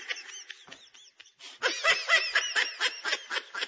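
Someone laughing in a run of short, quick bursts, about five a second. The laugh is faint at first and louder from about two seconds in.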